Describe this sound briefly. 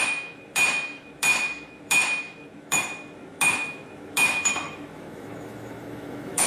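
Hand hammer striking a red-hot mild steel bar on an anvil, drawing out and thinning the tab.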